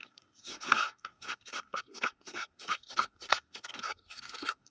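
Kitchen knife slicing an eggplant into rounds on a wooden cutting board: a steady run of cuts, about three a second, the blade meeting the board at each stroke.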